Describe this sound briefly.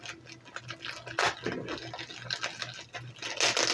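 Clear plastic bag crinkling and crackling as fingers pick at it and work it open.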